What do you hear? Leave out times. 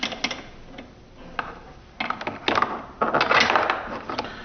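Handling noise as a small camera and its cable are fed through a plastic front grille.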